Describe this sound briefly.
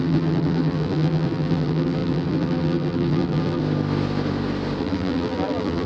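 Motorboat engine running at a steady towing speed.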